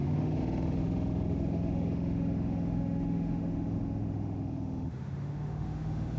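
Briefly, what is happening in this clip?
1958 Century Resorter wooden runabout's inboard engine running under way: a rapid pulsing exhaust beat close up.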